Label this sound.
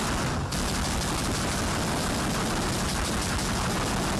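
gunfire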